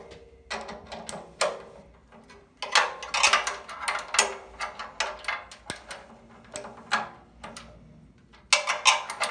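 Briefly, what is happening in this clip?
Torque wrench on a socket clicking in quick runs of sharp clicks, with short pauses between runs, as bracket bolts are tightened to 70 Nm.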